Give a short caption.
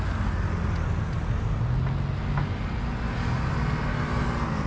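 City road traffic.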